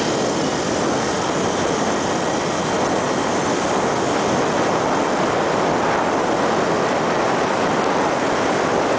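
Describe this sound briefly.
Suzuki Eiger 400 ATV's single-cylinder engine running while the quad is ridden across rough pasture, under a loud, steady rush of noise.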